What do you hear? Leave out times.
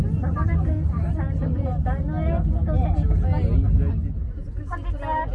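Hinoyama Ropeway gondola cabin in motion: a steady low rumble and hum, with voices talking in the cabin.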